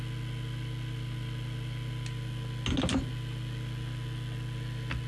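Steady low electrical hum with a faint thin whine above it. About two and a half seconds in there is a brief clatter of small sharp clicks, with a single tick before and after.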